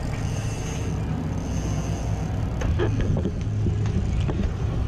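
Boat engine running with a steady low drone, with wind noise over it. A few sharp knocks sound about three seconds in and again near four and a half seconds.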